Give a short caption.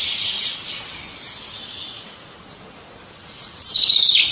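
Songbird singing.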